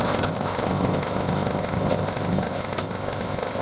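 Tow truck's engine idling steadily with a low, even throb, and a few sharp clicks about half a second, two and three seconds in.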